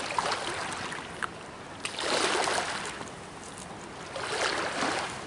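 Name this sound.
waves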